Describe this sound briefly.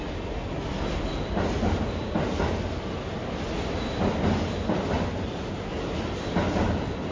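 An R46 subway train on the N line pulls out of the station and runs off into the tunnel.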